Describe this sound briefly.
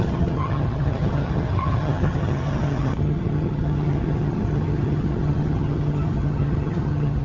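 Car driving along a road, heard from inside the cabin: steady engine and road noise.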